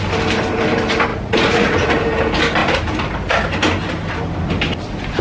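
Canon Pixma TS5020 inkjet printer making its mechanical whirring and clicking after finishing a print job, with a hum that stops and restarts. There are a couple of sharp knocks, about three and a half seconds in and near the end.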